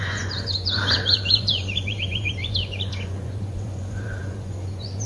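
A songbird singing a fast run of high chirping notes that steps down in pitch over about two and a half seconds, then starts another run near the end. A faint steady low hum lies underneath.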